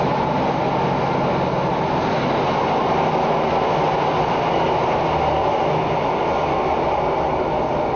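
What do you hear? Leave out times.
Steady running noise inside a Class 150 diesel multiple unit travelling at speed: the drone of the underfloor diesel engine and the wheels running on the rails.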